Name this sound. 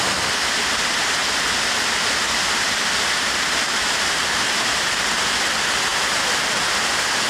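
stream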